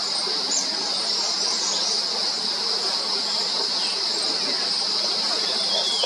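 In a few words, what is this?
insects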